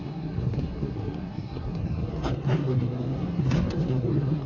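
Ship-to-shore quay crane machinery running as the trolley carries a container out from the quay over the ship: a steady low rumble that grows louder, with two sharp knocks, one about two and a half seconds in and another just under four seconds in.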